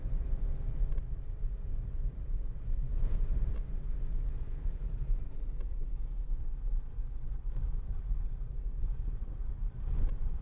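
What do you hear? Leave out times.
Supercharged BMW E46 M3's 3.2-litre inline-six running at part throttle on track, with its pitch rising and falling gently.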